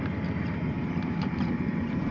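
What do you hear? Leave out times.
Traxxas TRX-4 1/10-scale RC crawler's electric motor and gear drivetrain running with a faint steady whine over a dense low rumble as it crawls over dry branches and forest debris.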